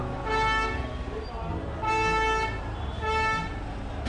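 Motor scooter horn honking three times in quick succession, the middle honk the longest.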